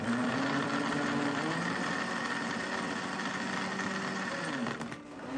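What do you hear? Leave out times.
Electric blender's motor running, blending mango pieces, ice cubes, ice cream and milk into a milkshake.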